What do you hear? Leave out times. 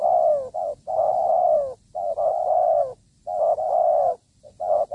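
Spotted dove (tekukur) cooing over and over: low coo phrases follow one another with only short breaks between them.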